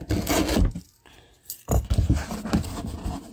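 Taped cardboard box being cut open and handled. There is a sharp scrape under a second in, a short pause, then steady rustling and scraping of cardboard with small knocks.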